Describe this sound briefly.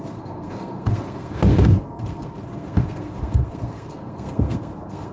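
Large foam-filled Muc-Off sponges being squeezed and kneaded by hand in laundry-liquid suds: continuous wet squelching and crackling foam.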